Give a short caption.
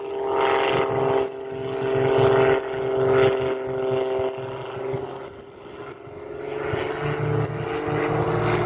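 Aerobatic propeller plane's piston engine running overhead, a steady propeller tone that drifts slightly in pitch.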